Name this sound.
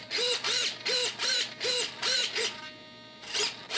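servo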